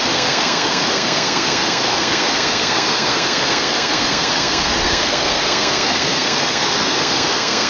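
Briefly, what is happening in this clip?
A loud, steady rush of water from a waterfall with about 100 metres of free fall, heard close to where the water lands.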